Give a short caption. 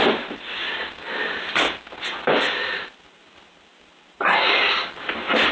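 A person breathing hard and wheezing from exertion, with sharp knocks and thumps scattered through it, in three long spells broken by two short silences.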